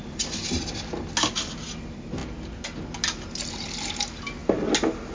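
Drink poured from a glass bottle into small glasses, with light glass clinks, over the steady low rumble of a train carriage. There are a few louder knocks near the end.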